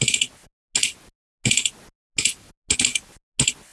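Slow, faint typing on a computer keyboard: six single keystrokes, evenly paced about two-thirds of a second apart.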